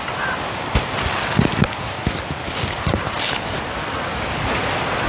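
Kitchen handling as chopped vegetables and leaves are put into a cooking pot: a few sharp knocks and clicks about a second in and again around three seconds in, with brief rustles between them.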